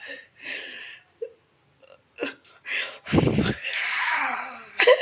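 A person laughing in short, broken bursts, the loudest about three and a half seconds in.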